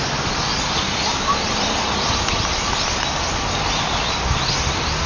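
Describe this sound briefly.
Outdoor ambience.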